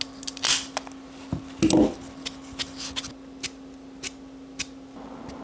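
A few sharp clicks and clacks from cigar tools being handled while the cigar is cut and lit. A sharp click comes about half a second in and the loudest clack about one and a half seconds in, followed by a string of light ticks. A steady low hum runs underneath.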